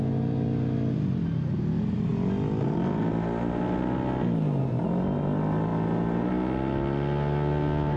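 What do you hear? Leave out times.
Vespa automatic scooter's engine running hard at speed.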